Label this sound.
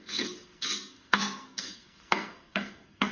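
rag wiping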